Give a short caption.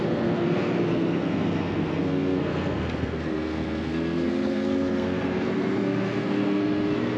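Snowmobile engine running under way, its pitch rising and falling as the throttle is worked, over a steady rush of noise from the ride.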